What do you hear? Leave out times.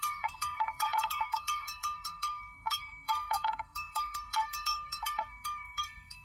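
Livestock bells clanking irregularly, several at once, as a herd of water buffalo moves about grazing, with a few short pauses.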